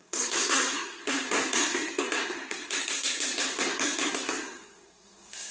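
Mason's trowel handle tapping a ceramic tile shard down into a pad of fresh mortar: a quick run of sharp taps, about three a second, for some four seconds. The shard is being bedded to height as a level guide for a cement subfloor screed.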